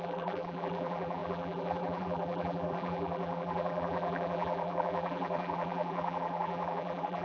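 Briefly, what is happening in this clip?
Express train's coaches running at speed, heard from the open doorway: a loud, steady rumble of wheels on the track.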